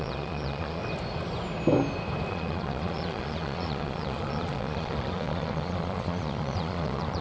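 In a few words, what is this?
birds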